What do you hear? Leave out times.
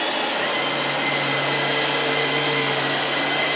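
iRobot Roomba 620 robot vacuum running on carpet: a steady whirring rush of its vacuum motor and brushes with a high whine. A few sharp knocks come now and then as it works along furniture.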